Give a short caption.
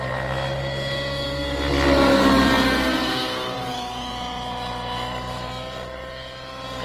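Align T-Rex 700 nitro radio-controlled helicopter flying aerobatics: its nitro glow engine and rotor whine rise and fall in pitch as it manoeuvres.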